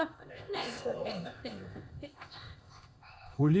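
Women's voices laughing and talking, loosely and unscripted, for the first couple of seconds. A woman begins speaking clearly near the end.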